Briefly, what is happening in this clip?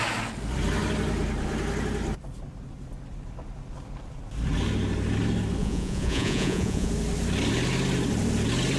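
Truck engines revving while driving through deep flood water.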